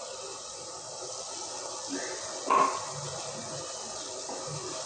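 A single ringing metal clink about three seconds in, as the idli stand knocks against the aluminium steamer pot while it is lowered in, over a faint steady hiss of water boiling in the pot.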